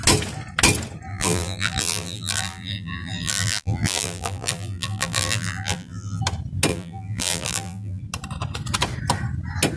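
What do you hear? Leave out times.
Hammer blows on a long metal screwdriver driven into a cast-iron cylinder liner, splitting the old liner along a crack to free it from the diesel engine block.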